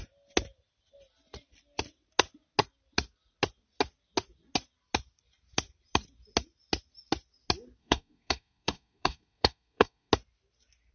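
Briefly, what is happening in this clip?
Hand-held sharp stone flake chopping into a green wooden stick, cutting a notch through its bark.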